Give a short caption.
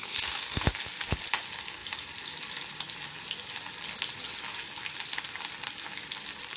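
Sliced onions sizzling in hot oil in a karahi.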